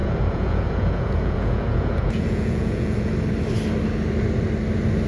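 An engine running steadily, a low drone with no let-up; about two seconds in, a steady hum joins it.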